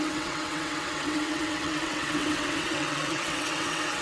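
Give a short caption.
Anycubic i3 Mega FDM 3D printer running a print: a steady whir of its cooling fans, with the stepper motors humming and wavering in tone as the print head and bed move.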